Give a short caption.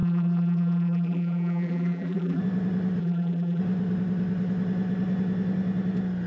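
Motor glider's pylon-mounted engine and propeller running steadily.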